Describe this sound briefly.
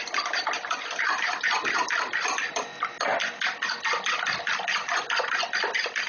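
A fork beating eggs and crème fraîche in a ceramic bowl, its tines clicking quickly and steadily against the side of the bowl.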